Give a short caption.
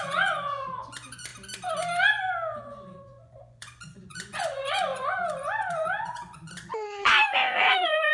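Small dogs howling and yipping in runs of high, rising and falling calls.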